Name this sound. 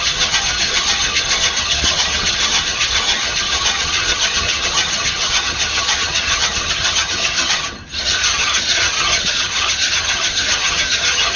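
coffee roaster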